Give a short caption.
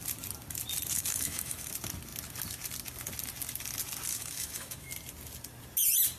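Sphynx kittens chewing and tearing at raw meat: a patchy run of small wet clicks and crackles.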